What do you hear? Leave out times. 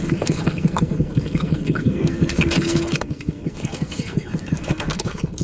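Hands squelching and scooping through wet mud and muddy water in a hole, with scattered sloshes and splashes, over a steady rapid throbbing underneath.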